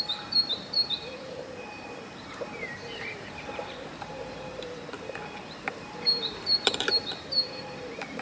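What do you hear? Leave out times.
Birds chirping and calling in short bursts, with some brief sliding calls between them.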